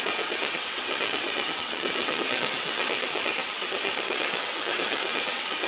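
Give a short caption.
Passenger coaches of an express train running past at speed: a loud, steady rumble of wheels on rails with a rapid clickety-clack.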